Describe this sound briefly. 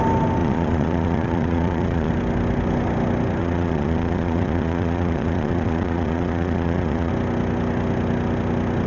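Heavy truck's diesel engine idling steadily.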